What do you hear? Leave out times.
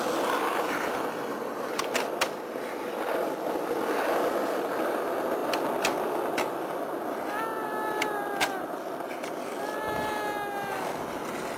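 Skateboard wheels rolling over rough asphalt, a steady rumble, with a few sharp clacks along the way.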